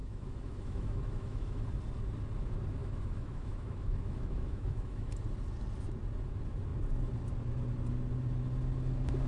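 Car engine and road noise heard from inside the cabin while driving at motorway speed: a steady low drone that fades in at the start and drops away suddenly near the end.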